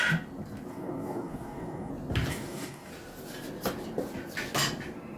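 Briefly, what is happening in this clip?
Metal hanger hooks clacking and scraping on a metal wardrobe rail as shirts on hangers are hung up and pushed along, in irregular sharp clacks with a couple of quick clusters.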